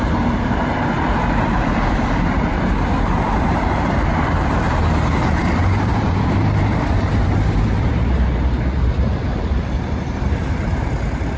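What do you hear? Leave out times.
Road traffic of London red double-decker buses and cars driving past: a steady mix of engine hum and tyre noise.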